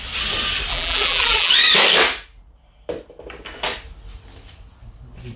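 Yellow cordless drill running into the plywood platform, stepping up in speed and rising in pitch, then stopping suddenly about two seconds in. A few light knocks follow as the tool is set down.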